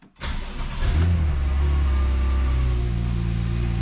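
Porsche 911 Turbo S (991) twin-turbo flat-six starting. It cranks about half a second in, flares briefly as it catches, then settles into a steady idle.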